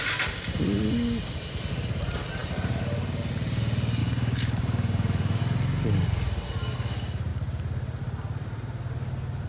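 A vehicle engine running steadily, building up from about two and a half seconds in and holding to the end.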